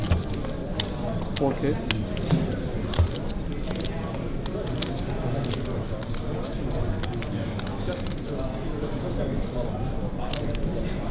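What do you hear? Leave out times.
Poker chips clicking together in short, irregular bursts as players handle and stack them at the table, over a steady murmur of many voices in a large room.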